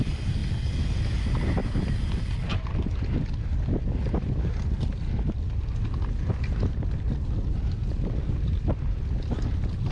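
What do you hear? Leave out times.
Mountain bike being ridden on a trail: heavy wind buffeting the microphone, with many small knocks and rattles from the bike over rough ground and a higher hiss that comes and goes.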